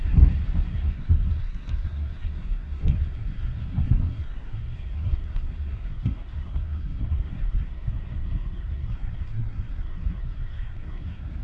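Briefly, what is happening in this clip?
International Harvester tractor's engine running steadily as it drives across a rough, wet field, with a low rumble throughout.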